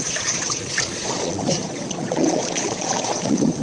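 Water lapping and sloshing irregularly against the hull of a small boat, with light wind on the microphone.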